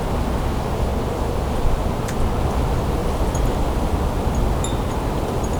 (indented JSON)
{
  "title": "Suffex Green Lane, GA - Windy Fall Day",
  "date": "2019-11-27 16:11:00",
  "description": "A recording of a beautiful fall day. This was taken from a porch with a Tascam DR-22WL and a windmuff. You can hear leaves, vehicles, people talking by the side of the road, wind chimes, and a few other sounds as well.",
  "latitude": "33.85",
  "longitude": "-84.48",
  "altitude": "296",
  "timezone": "America/New_York"
}